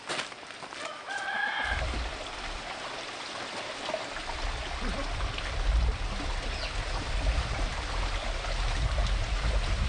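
A few light footsteps, then a chicken gives one short call about one and a half seconds in. After that, wind buffets the microphone with a low rumble over a steady rushing noise, which grows louder midway.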